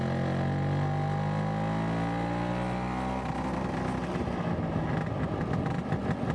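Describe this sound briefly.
Vespa PX scooter's single-cylinder two-stroke engine running on the move, its pitch rising and falling several times as it accelerates and slows.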